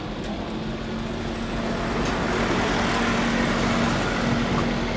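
Twin-engine jet airliner's engines at takeoff power as it climbs away: a steady rushing noise with a low hum, swelling to its loudest about four seconds in and easing slightly near the end.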